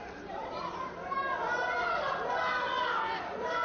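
Several people talking at once: indistinct chatter of overlapping voices, getting louder about a third of the way in.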